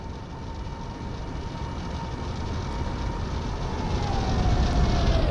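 Aircraft passing low overhead: a steady engine whine over a rumble grows louder, then falls in pitch near the end as it goes by.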